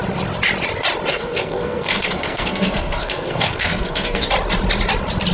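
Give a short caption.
Close-miked eating sounds: whole fried fish torn apart by hand and chewed, giving irregular crackling clicks and wet mouth noises.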